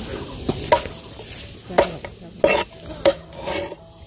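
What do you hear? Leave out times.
Heavy cleaver chopping through a whole pangas fish onto a wooden board.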